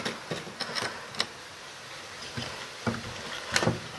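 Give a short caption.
Irregular taps, clicks and rustles of handling as a small plastic plant pot with soil is carried and turned in the hand.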